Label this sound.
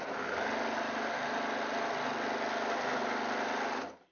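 sewing machine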